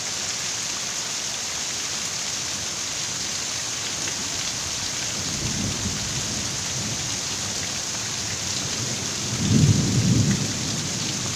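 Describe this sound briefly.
Thunderstorm: heavy rain falling in a steady hiss, with several rolls of thunder.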